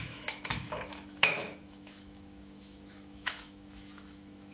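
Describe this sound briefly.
Wooden rolling pin knocking and rolling on a granite countertop as thin dough is rolled out.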